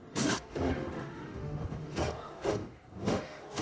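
Skateboard wheels rolling over plywood ramps, with five sharp clacks of the board striking the wood.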